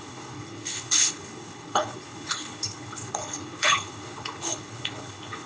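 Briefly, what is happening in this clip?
Gulab jamun dough balls frying in ghee over medium heat: steady gentle bubbling with scattered small pops and a few sharper clicks.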